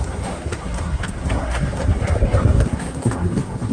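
Footsteps on pavement paving stones, with passers-by talking.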